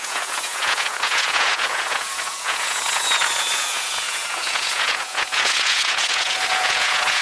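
Outdoor wind noise on the microphone, played back many times faster than normal: a steady high hiss with fine crackle, and a few faint thin tones sliding through.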